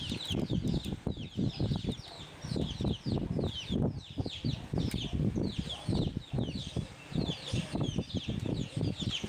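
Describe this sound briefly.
Many small birds chirping constantly in quick, short falling chirps, over irregular low thumps and rumble.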